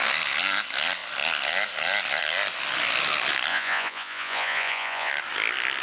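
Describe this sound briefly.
Motocross bike engines revving hard through a dirt corner, one bike after another, the pitch wavering as they accelerate and ease off; the sound is loud and harsh on the camera's microphone.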